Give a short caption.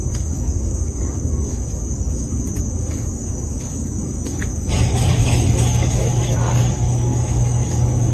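Steady, high-pitched chorus of crickets trilling.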